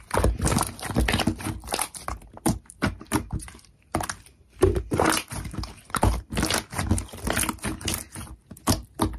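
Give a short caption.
White slime being stretched, folded and pressed between the fingers, giving dense, irregular crackling and popping clicks in runs with short pauses between handfuls.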